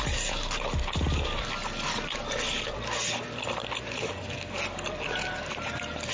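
Eating by hand: chewing with small wet mouth clicks, and fingers picking and scraping through grilled fish and sambal on a plate, in many short irregular ticks.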